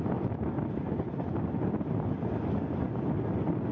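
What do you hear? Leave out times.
Sri Lankan railcar T1 515 running along the track, heard from an open window: a steady rumble of wheels and engine with some wind across the microphone.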